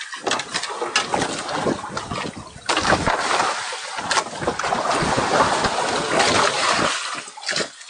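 Gusty wind buffeting the microphone on a small fishing boat at sea, coming in irregular surges with a few brief lulls.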